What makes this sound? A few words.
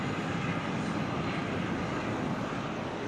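jet engine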